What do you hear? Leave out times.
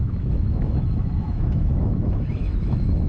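Strong wind buffeting the microphone: a steady, loud low rumble out on open water.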